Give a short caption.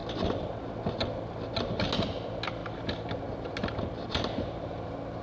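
Screwdriver prying at the seam of a BRP E-TEC 800 two-stroke aluminium crankcase: irregular metal-on-metal clicks and taps.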